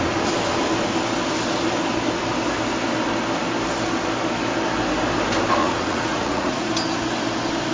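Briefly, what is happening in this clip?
Steady mechanical hum of kitchen equipment with a faint held tone.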